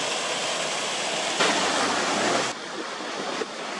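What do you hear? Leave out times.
Steady rushing and splashing of a small cascading waterfall tumbling over rock ledges.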